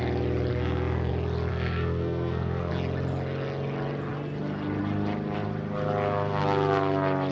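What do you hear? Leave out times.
Super Chipmunk aerobatic plane's piston engine and propeller droning steadily overhead during a manoeuvre.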